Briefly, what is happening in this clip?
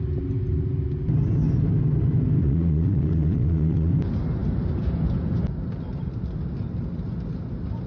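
Steady low rumble of a running vehicle, in several short clips cut together, with a humming tone in one of them.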